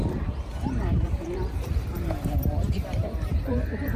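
Indistinct chatter of several people talking at once, over a low uneven rumble.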